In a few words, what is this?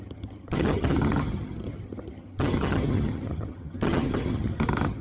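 fireworks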